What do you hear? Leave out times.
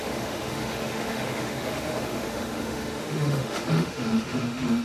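Bridgeport-style milling machine cutting a metal plate with a carbide insert cutter, a steady grinding cutting noise with a held tone.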